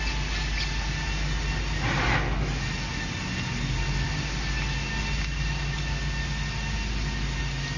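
Steady loud drone of running machinery, with a constant low hum and thin steady whining tones above it, and a short hiss about two seconds in.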